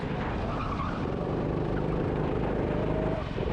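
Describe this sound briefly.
Rental go-kart engine from the driver's seat.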